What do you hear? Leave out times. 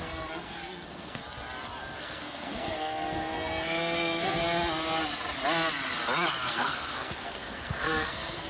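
Several 50cc two-stroke motocross bikes racing on a dirt track, their engines revving up and down as they go through the gears.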